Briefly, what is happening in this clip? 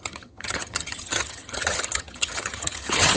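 Plastic grocery packaging and produce bags crinkling and rustling as groceries are handled and unpacked.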